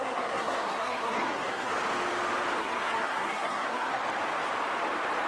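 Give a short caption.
Osaka Metro Midosuji Line electric train pulling out and running away along the track, a steady rush of wheel and motor noise with a few light clicks, mixed with constant road traffic noise.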